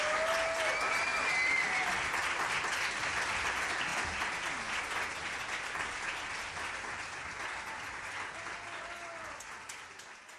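Audience applauding in a hall, with a few voices calling out over the clapping; the applause gradually dies down and cuts off near the end.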